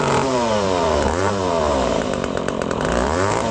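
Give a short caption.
McCulloch Pro Mac 1010 two-stroke chainsaw running just after starting, blipped up and back down over and over.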